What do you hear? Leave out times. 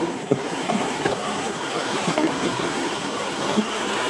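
Rushing water of a shallow river riffle, heard from an oar-rowed raft running down the chute: a steady wash of water noise.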